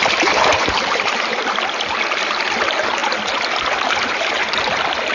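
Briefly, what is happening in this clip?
Shallow stream running over rocks.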